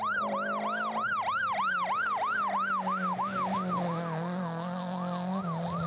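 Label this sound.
siren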